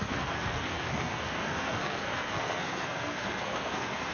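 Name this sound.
floodwater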